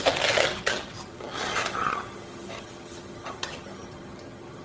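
Screws rattling and clinking in a clear plastic tub as a hand rummages through them to pick some out. The clatter is densest in the first second, followed by a few lighter clicks.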